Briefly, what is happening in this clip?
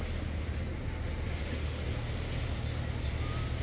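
Tour boat's engine running steadily underway: a constant low rumble with a hiss of wind and water over it.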